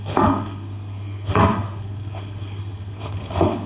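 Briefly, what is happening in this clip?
Kitchen knife chopping through peeled patola (sponge gourd) and knocking on the cutting board.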